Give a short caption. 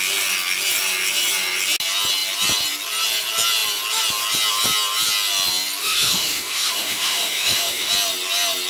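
Electric angle grinder with a sanding disc grinding a steel axe head: a steady rasping hiss over the motor's whine, whose pitch wavers up and down as the disc is pressed onto the steel, with scattered clicks throughout.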